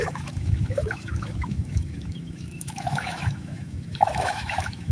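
Shallow seawater splashing and trickling as a wet fish net full of fish is handled by people wading, over a low rumble.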